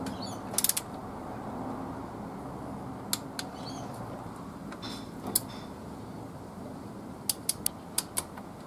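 Hand socket ratchet clicking on the valve cover bolts of the engine: a few scattered clicks, then a quick run of about six clicks near the end, over a steady low background hiss.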